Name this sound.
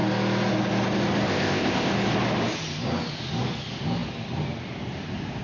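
SUV engine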